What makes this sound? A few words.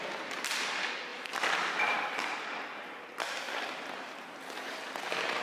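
ice skates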